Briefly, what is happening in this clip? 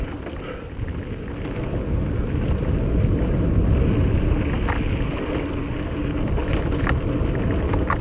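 Mountain bike rolling over slickrock sandstone: a steady low rumble of tyres and wind on the microphone, with scattered clicks and rattles from the bike over bumps, several in quick succession.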